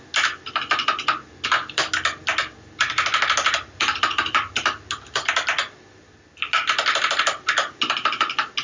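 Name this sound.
keyboard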